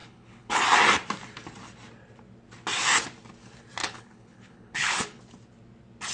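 A freshly sharpened Becker BK7 knife blade slicing through sheets of printer paper in four short swishing cuts, the first the loudest: a paper-cutting test of the edge's sharpness.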